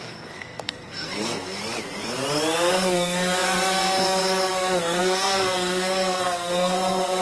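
DJI Phantom 4 quadcopter's four electric motors and propellers spinning up about a second in. The buzzing whine rises in pitch as the drone lifts off, then holds steady in a hover, with small dips in pitch as the motors adjust.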